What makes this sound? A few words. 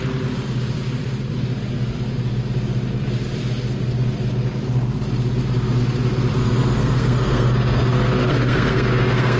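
lawn mower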